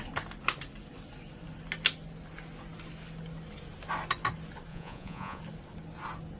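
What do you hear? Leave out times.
Steady low room hum with scattered light clicks and knocks.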